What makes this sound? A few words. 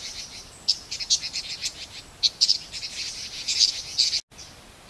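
songbird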